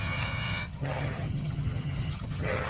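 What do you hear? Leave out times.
Cattle mooing.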